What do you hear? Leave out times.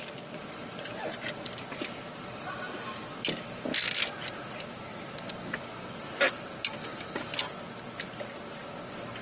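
Scattered sharp clicks and taps of small metal parts and a hand tool on the accelerator pedal assembly as it is reassembled, with a few louder knocks.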